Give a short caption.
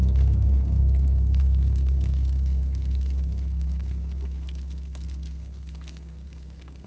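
A deep, low drone made of several held bass pitches, entering suddenly and fading slowly away, with faint scattered clicks above it.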